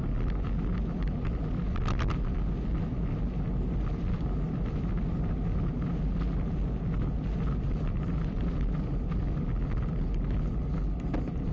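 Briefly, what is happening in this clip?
Steady wind rush over an action camera's microphone while riding at speed, over road noise, with a few brief clicks.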